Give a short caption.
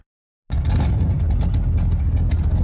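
A classic Ford Mustang's engine running.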